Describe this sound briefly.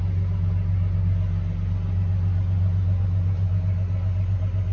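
Steady low drone of a patrol boat's engines running at speed.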